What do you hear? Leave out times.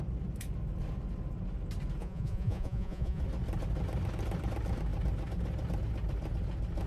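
Cabin noise of a Boeing 747-400 landing, heard from a window seat: a steady rush of engine and airflow noise.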